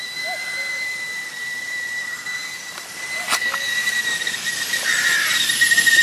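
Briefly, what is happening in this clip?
Whistling kettle on a camping gas stove at the boil.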